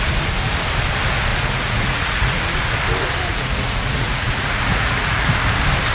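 Riverside Geyser erupting: a steady rushing hiss of its water jet and falling spray, with no break or change.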